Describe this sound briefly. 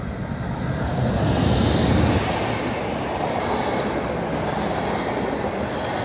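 Intercity train, an electric locomotive hauling coaches, arriving at a station platform.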